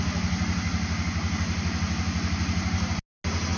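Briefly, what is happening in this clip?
An engine idling steadily with a fast, even low throb and a hiss over it.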